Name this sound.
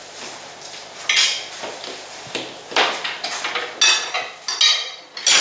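cutlery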